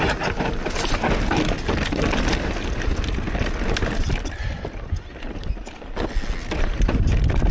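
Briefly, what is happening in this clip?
Mountain bike ridden over rough rocky trail: tyres, chain and frame rattling and knocking irregularly on rock.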